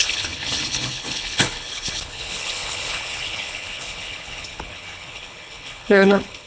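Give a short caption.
Sliced zucchini and onion sizzling in olive oil in a frying pan.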